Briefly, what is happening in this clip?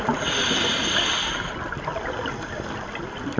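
Scuba diver's regulator breathing, heard through an underwater camera housing.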